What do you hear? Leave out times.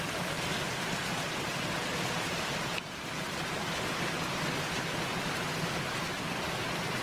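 Water of a small mountain stream rushing and splashing over rocks in little cascades, a steady, even rush.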